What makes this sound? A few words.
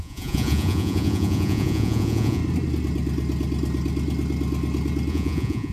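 truck engine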